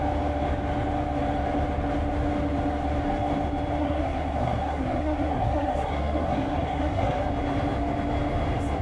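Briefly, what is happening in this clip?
JR 209-1000 series electric train running, heard from motor car MoHa 209-1001 with its Mitsubishi GTO-VVVF drive: steady rumble of wheels on rail with a held motor whine.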